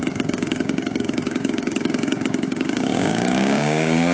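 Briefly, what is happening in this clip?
Engine of a 37% scale Ultimate RC biplane running at low throttle.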